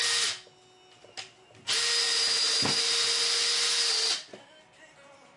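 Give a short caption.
Power drill running in three trigger pulls.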